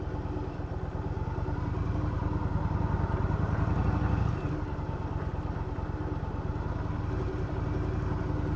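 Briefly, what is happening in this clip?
A vehicle's engine running steadily under wind and road rumble while driving along.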